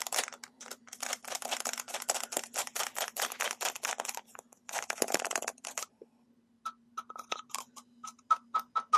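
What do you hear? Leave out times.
Long fingernails tapping and scratching on plastic lipstick cases: rapid runs of sharp clicks with a few brief pauses, and stretches of denser scratching.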